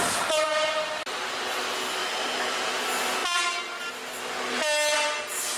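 Diesel freight locomotives, Class 66 type, sounding their horns in three separate blasts, the middle one the longest, over the steady noise of a passing freight train.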